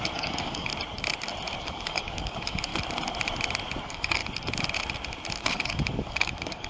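Dog sled gliding along a packed snow trail: a steady hiss of the runners on the snow, with constant light clicking and rattling.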